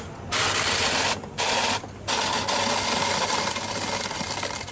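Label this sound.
ice shaver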